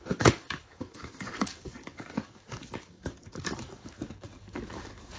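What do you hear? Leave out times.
A clear plastic packaging bag crinkling and tearing as gloved hands unwrap a small plastic gadget, with irregular crackles and a few sharp snaps.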